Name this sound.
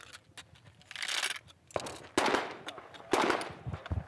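rifle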